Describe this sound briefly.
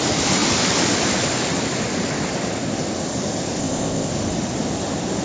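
Ocean surf breaking on a beach.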